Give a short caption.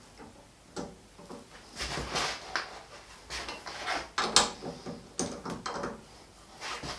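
Irregular metallic clicks, knocks and clanks of steel tooling being handled and clamped as a boring bar is set in a lathe's four-way tool post and its screws are tightened with a key.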